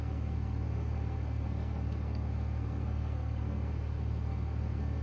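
A parked vehicle's engine idling: a steady low hum that does not change.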